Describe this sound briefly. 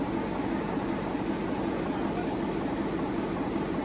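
Large twin-turbo diesel engine running steadily, an even pulsing drone with no change in speed.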